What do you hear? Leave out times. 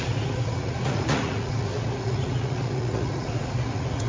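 Steady low hum of kitchen ventilation, with a few scattered clicks and knocks of utensils on a steel counter.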